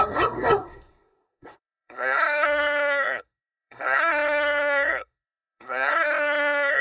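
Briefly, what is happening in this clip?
A series of farm-animal calls: the tail of a rooster's crow.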